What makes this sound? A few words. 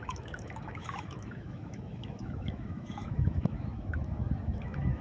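waves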